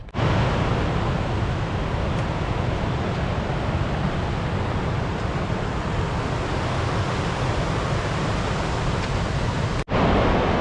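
Steady rush of a fast white-water river running over rocks, starting abruptly just under half a second in. It drops out for an instant near the end, then comes back slightly louder.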